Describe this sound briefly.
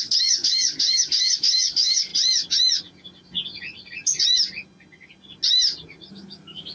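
Male olive-backed sunbird singing: bursts of rapid, high twittering trills and sharp repeated chips, separated by short pauses.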